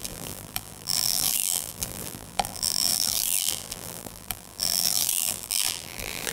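A chef's knife blade scraped back and forth on the 1,000-grit side of a Work Sharp combination whetstone: a faint rasp with each stroke, about four strokes spaced a second or two apart. The steel is being ground down on the coarse side to raise a burr.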